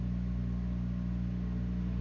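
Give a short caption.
A steady low hum with no other event in it.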